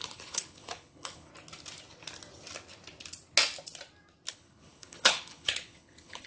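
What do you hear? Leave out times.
Clear plastic toy packaging crackling and clicking in a child's hands as a die-cast toy car is worked free of it, with irregular sharp clicks throughout.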